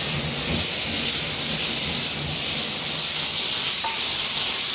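Beef tenderloin sizzling on a kamado grill grate at over 700 degrees, with whiskey just poured over it to flambé: a steady hiss throughout.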